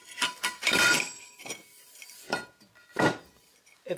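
Short metallic knocks and clinks with a brief ringing after each, as an aluminium extrusion rail and a steel plate are handled and shifted on a workbench. The loudest knock comes about a second in, another about three seconds in.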